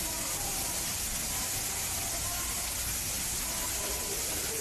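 Steady background hiss with faint, distant voices of people talking.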